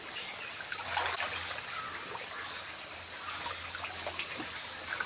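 Shallow stream water trickling and flowing over rocks, faint and steady, with a brief louder rush of noise about a second in.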